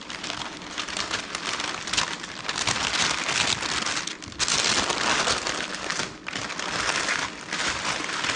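Parchment paper crinkling and rustling as it is folded over and scrunched closed into a packet by hand, a steady rustle with two short pauses about halfway through.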